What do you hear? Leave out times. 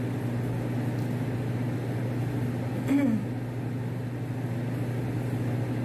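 A steady low hum of a running machine, unchanging throughout.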